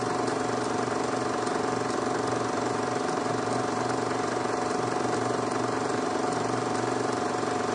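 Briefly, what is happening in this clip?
16 mm film projector running steadily: a constant motor and mechanism hum with several steady tones that does not change.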